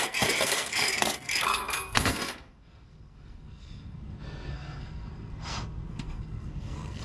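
Steel tie-down chains rattling and clinking against each other and the trailer deck, stopping abruptly after about two and a half seconds. A low steady hum follows, with two light knocks near the end.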